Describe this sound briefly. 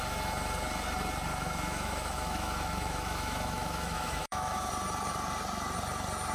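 Helibras HM-1 Pantera military helicopter, an AS565 Panther with a Fenestron shrouded tail rotor, running on the ground with its rotors turning before takeoff: a steady turbine whine with several high steady tones over a low rumble.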